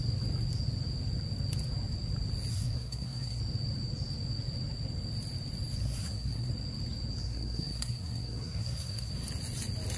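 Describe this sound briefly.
Outdoor ambience: a steady low rumble under a continuous, high-pitched insect trill that holds one pitch throughout. A few light rustles and clicks come from the mesh sack being handled.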